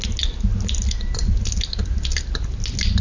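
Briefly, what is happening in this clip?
Wet, spitty mouth sounds made right against a microphone: an irregular, rapid run of short lip smacks and tongue clicks, the ASMR 'spit painting' trigger.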